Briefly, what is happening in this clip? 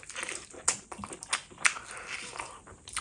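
Close-miked chewing and wet mouth-smacking of mouthfuls of mutton and rice, with the squelch of fingers handling gravy-soaked food. It comes as dense, irregular clicks, with a louder burst late on.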